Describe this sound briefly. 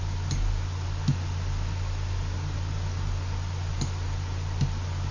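Steady low hum with about seven faint, sharp clicks at uneven intervals.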